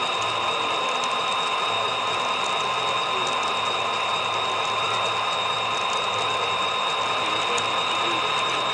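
Model freight train running on the layout track: a steady mechanical whine from the motor and gearing, with a few light scattered clicks.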